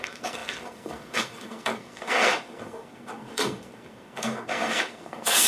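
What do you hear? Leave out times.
Compressed-air blow gun blowing dust off a lawn mower: a series of short faint puffs of air.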